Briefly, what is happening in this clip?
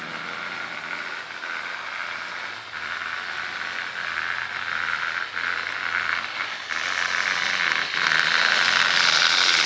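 HO scale model freight train running on its track: a steady whirr and rattle from the Bachmann diesel's motor and the rolling cars, with light clicks.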